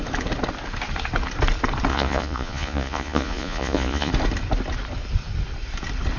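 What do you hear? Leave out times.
Trek Slash full-suspension mountain bike rolling fast down a rocky dirt trail: tyres crunching over stones and roots, with frequent rattles and knocks from the bike, and wind buffeting the microphone.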